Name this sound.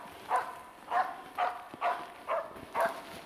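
dog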